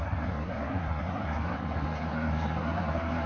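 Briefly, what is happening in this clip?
Road traffic, trucks among it, crossing a highway bridge: a steady low rumble with no single vehicle standing out.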